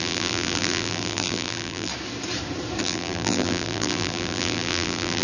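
Sliced bitter gourd and beef sizzling in hot oil in a wok while a metal spatula stirs and tosses them, with a run of sharp spatula clicks against the pan in the middle.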